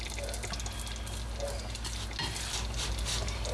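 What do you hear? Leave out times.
Kitchen serving sounds over a steady low hum: a rice paddle scooping cooked rice from a pot into a bowl and chopsticks placing broccoli, with scattered sharp clicks of utensils against pots and bowls.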